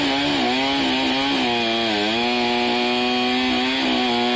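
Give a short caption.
Chainsaw running steadily at high revs.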